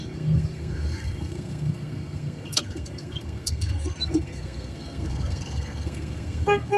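City street traffic: a steady low rumble of vehicle engines with a few sharp clicks, then two short horn beeps near the end.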